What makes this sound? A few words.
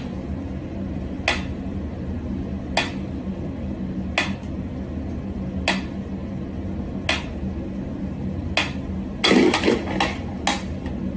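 metronome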